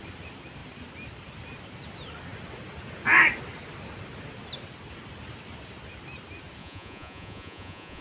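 One short, loud call about three seconds in, over faint open-air background with a few small bird chirps.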